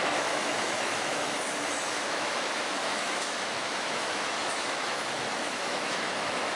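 Triple basket tumbler running, its conveyors carrying plastic baskets through the machine: a loud, steady mechanical rush with a few faint clicks.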